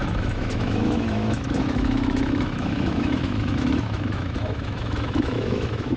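Off-road dirt bike engines running at trail speed, the pitch wavering up and down with the throttle and rising near the end.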